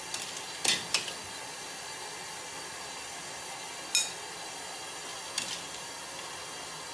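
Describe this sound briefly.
Metal ladle clinking and knocking against a large steel wok of boiling water, a handful of short sharp hits.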